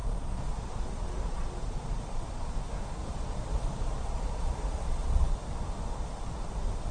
3 minute recording of my back garden recorded on a Yamaha Pocketrak
Solihull, UK, 13 August